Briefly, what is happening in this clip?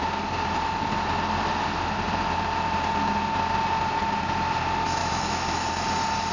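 Self-loading concrete mixer's engine running steadily while the hydraulics swing and tilt the mixer drum, with a steady high whine throughout.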